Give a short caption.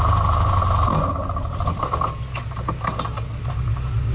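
Formula Renault single-seater's engine idling in neutral, a steady low engine note.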